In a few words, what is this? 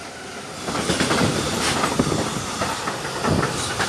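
freight train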